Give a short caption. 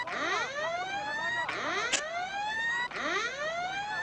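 Whooping alarm siren.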